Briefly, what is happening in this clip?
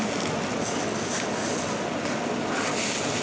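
Steady mechanical background rumble, like room ventilation or an air-conditioning unit. A few short clicks and crinkles of plastic food wrap being handled come through.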